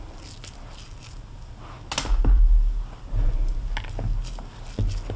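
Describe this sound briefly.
Fingers squeezing and rolling a crumbly pecan mixture into balls, a soft crackle of crumbs with light sticky squishing.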